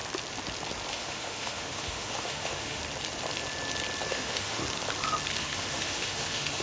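Artificial rain from a film-set rain machine falling steadily on straw-covered ground.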